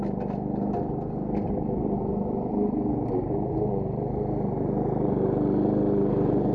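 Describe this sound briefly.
Briggs & Stratton single-cylinder four-stroke engine on a petrol walk-behind rotary lawn mower running at steady mowing speed while cutting grass. Its loudness rises and falls slowly as the mower is pushed and turned.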